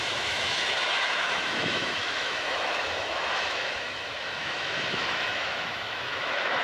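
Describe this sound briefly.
Boeing 737-900ER's CFM56-7B jet engines during the landing roll just after touchdown.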